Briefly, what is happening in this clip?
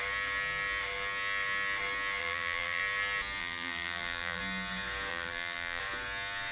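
Electric beard trimmer running with a steady buzz as it cuts through beard hair along the chin and jaw.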